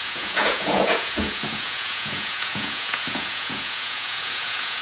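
Raw beef mince dry-frying in a hot frying pan: a steady sizzle, with soft knocks and scrapes in the pan now and then, busiest about half a second in.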